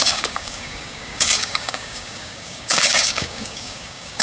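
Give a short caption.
A hand hoe chopping into dry, stony soil.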